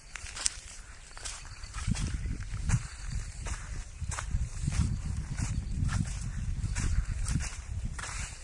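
Footsteps walking on dry dirt, irregular steps heard as short scuffs. A low rumble on the microphone joins them about two seconds in and fades near the end.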